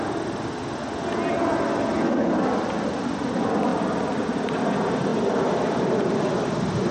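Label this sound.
voices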